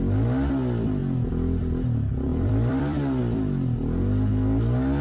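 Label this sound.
motorcycle engine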